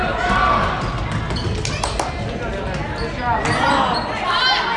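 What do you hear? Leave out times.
Basketball game sound on a hardwood gym court: the ball bouncing, with players and spectators calling out across the gym.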